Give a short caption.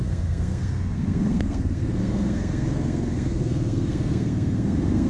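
Kawasaki KVF 750 Brute Force ATV's V-twin engine running under load, revving up and easing off again and again.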